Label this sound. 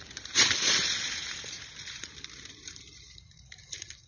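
footsteps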